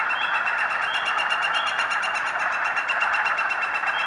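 Northern flicker giving its long courtship call: a rapid, evenly spaced series of the same short note, very regular in rhythm and nearly level in pitch, set against a steady background hiss.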